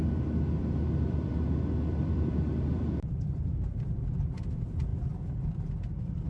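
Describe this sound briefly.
Steady low hum inside a parked jet airliner's cabin.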